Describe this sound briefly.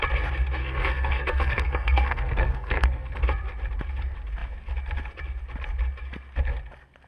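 Road bike rolling fast down a bumpy fire road of packed snow and ice: tyre noise over the ice with many small knocks and rattles, and a low wind rumble on the handlebar-mounted microphone.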